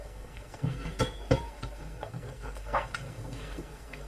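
Kitchen utensils and dishes being handled on a worktop: a few sharp clinks and knocks, the loudest about one and a half seconds in, one with a short ring.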